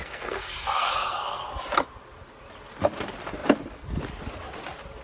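Cardboard packaging being handled: a product box slid out of its cardboard carton with a scraping rustle and a faint squeak, then a sharp snap about two seconds in and a few light knocks.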